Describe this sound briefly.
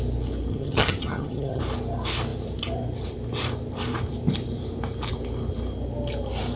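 Close-up mouth sounds of someone eating: irregular sharp, wet chewing clicks and smacks, a dozen or so, over a low steady hum.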